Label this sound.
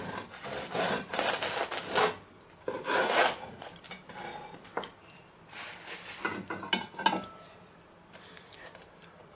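bread knife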